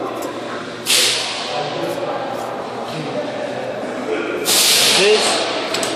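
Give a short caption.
Jam nut spun by hand onto a heavy truck's axle spindle, with light metal clinks over steady shop background noise.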